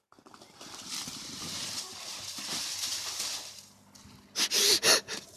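A bicycle running down a snowy slope and crashing, its tyres and then the rider sliding in the snow with a steady hiss for about three seconds. Near the end come a few short vocal sounds.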